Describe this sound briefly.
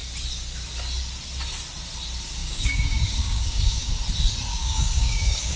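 Bushland ambience: scattered short bird chirps and calls over a steady high hiss.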